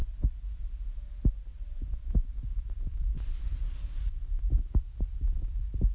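Steady low wind rumble on a phone microphone, with dull irregular thumps about once a second from the walking camera-holder's footsteps and handling. There is a brief hiss about three seconds in.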